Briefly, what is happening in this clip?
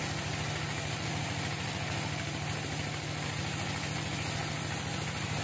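Band sawmill running steadily with an even, engine-like drone, the blade turning without cutting into the teak log.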